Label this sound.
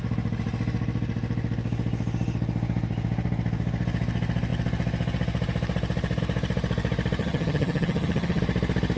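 motorcycle engine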